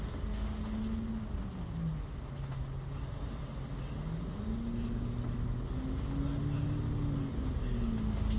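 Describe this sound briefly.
Double-decker bus with a Cummins L9 diesel and ZF Ecolife six-speed automatic, heard from inside the cabin.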